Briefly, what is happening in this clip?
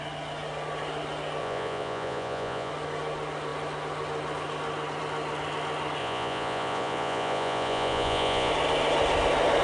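A G-scale garden model train with a long string of tank cars rolls past on outdoor track, its wheels and motors running.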